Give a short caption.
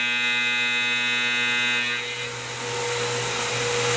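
CNC milling machine spindle running with an end mill cutting an aluminum block: a steady hum.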